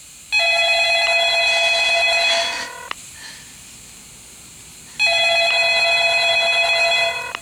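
A telephone ringing twice, each ring about two seconds long with a gap of about two and a half seconds between them.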